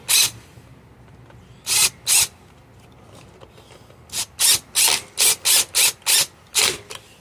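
Cordless impact driver with a 5/16-inch socket run in short trigger bursts, driving screws into metal: three quick blips, then two, then a run of about eight closely spaced bursts.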